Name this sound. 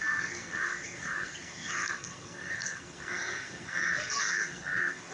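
crow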